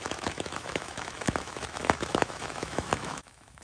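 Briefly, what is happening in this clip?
Rain falling on a tent: a dense, irregular patter of countless drops hitting the fabric.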